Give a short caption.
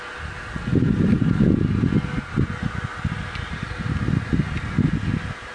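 A steady chorus of insects buzzing in the background.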